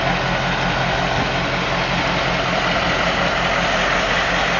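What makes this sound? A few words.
truck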